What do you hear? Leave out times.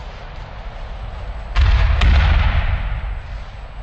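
Aikido breakfalls on a dojo mat.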